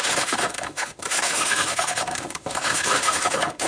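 Aluminium scooter piston being swished and rubbed by hand in a metal bowl of foamy liquid: continuous wet scrubbing and sloshing, broken by a few brief pauses between strokes.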